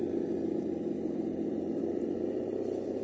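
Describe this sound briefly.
Simulated engine rumble from an ESS-Dual+ engine sound simulator on a 1/10-scale RC rock crawler, running steadily with small rises in pitch as the truck climbs.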